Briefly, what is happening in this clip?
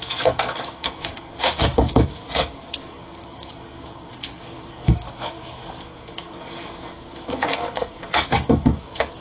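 A tall stack of trading cards squared up by hand and tapped on a tabletop, making clusters of sharp clicks.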